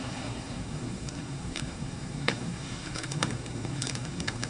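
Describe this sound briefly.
Typing on a computer keyboard: scattered single keystrokes.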